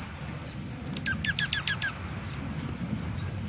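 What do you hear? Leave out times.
Small songbird calls.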